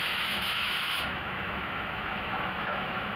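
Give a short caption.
DeVilbiss GTI Pro spray gun hissing as it atomises paint, in three pulls of the trigger.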